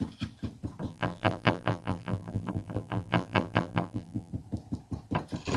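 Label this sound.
clay tapping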